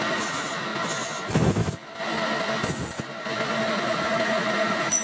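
Welding torch laying short tack welds on steel pipe: three brief crackling bursts with pauses between them. A short high beep sounds near the end.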